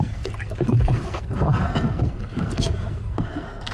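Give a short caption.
Water slapping and gurgling against the hull of a drifting Sea-Doo Fish Pro personal watercraft, with scattered sharp knocks and scrapes.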